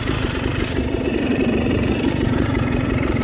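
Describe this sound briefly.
Enduro dirt bike engine pulling up a grassy hill track.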